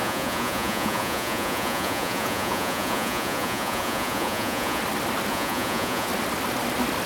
猴洞坑溪, 礁溪鄉白雲村 - stream
stream, waterfall
Zoom H2n MS+ XY
Yilan County, Taiwan, 7 December, 13:10